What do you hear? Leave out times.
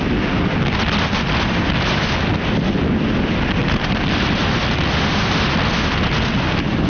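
Loud, steady wind noise rushing over the microphone of a sportbike riding at highway speed.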